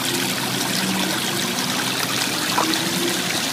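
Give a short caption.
Floating pond fountain's jets of water splashing steadily back onto the pond surface.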